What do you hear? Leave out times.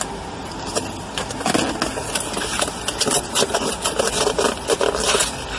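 Light plastic clicks and scrapes of a takeout bowl's plastic lid being handled and fitted onto the bowl.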